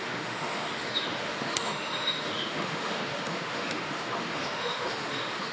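Outdoor ambience: a steady rushing hiss of a small creek, with a few short bird chirps and scattered sharp pops from a small wood campfire.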